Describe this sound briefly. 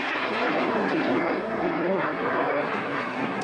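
Jet noise from BAE Hawk T1 display jets and their Rolls-Royce Turbomeca Adour turbofans flying past: a loud, steady rushing sound.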